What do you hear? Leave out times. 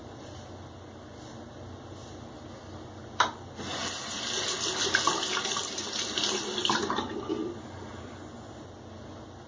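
Bathroom tap running steadily, with faint scraping strokes of an open-comb safety razor on the scalp.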